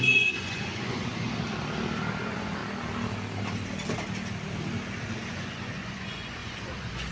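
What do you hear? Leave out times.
Street traffic with a vehicle engine running close by, its pitch swelling a few times as it pulls away.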